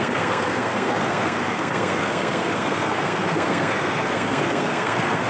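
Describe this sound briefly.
Steady rushing noise of a flowing stream.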